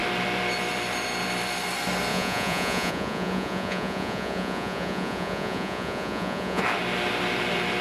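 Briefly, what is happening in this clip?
Table saw running, its blade spinning steadily with a constant whine and cutting across boards, the sound shifting a few times as cuts are made.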